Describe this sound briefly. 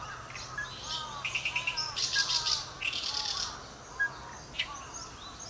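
Ruddy-breasted crake calling.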